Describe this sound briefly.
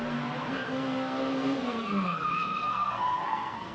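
Small hatchback's engine revving hard as the car is thrown around cones.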